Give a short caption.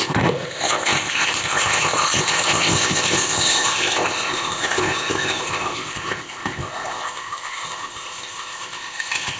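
Electric fat-tyre bike riding off over a wet gravel road: tyres crunching on gravel and splashing through a puddle, fading as it moves away.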